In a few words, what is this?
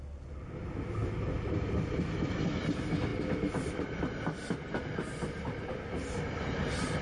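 train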